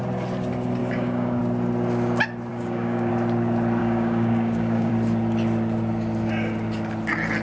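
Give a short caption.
Puppies yipping and whimpering now and then as they play, over a steady mechanical hum that slowly fades.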